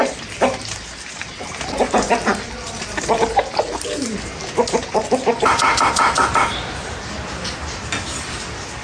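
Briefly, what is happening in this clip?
A few knife chops through onion on a wooden cutting board.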